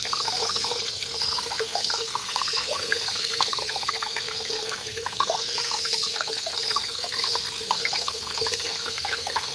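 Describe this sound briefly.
Small stream running.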